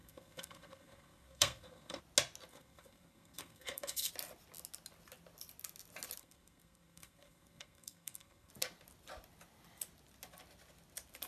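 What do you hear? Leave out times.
Handling noise from a 1:18 scale diecast model car turned over in the hands: irregular light clicks, taps and brief scratchy rubs as its metal body and plastic parts shift and knock.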